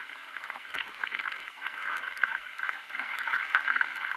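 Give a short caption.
Paddle strokes and water splashing and gurgling around an inflatable stand-up paddleboard, a dense run of small splashes and clicks that goes on steadily.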